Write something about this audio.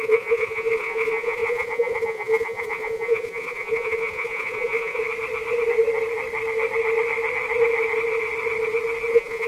Swamp at night ambiance (pond) in Southern Bohemia (Czech Republic, Europe, Nezarka)
Croaking frogs at spring night
Captured by Zoom H6 (M-S)
Bohemia, croak, croaking, field-recording, frog, frogs, nature, night, pond, swamp